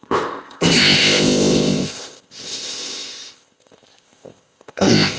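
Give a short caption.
A man's loud, forceful breathy exhales and groans, about five in a row with pauses between.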